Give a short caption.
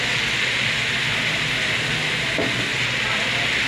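Diced apples sizzling steadily in hot oil in a nonstick frying pan as they are stirred with a spatula, with a few light clicks of the spatula against the pan.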